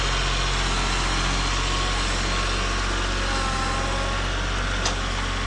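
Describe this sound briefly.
A compact tractor's diesel engine running steadily.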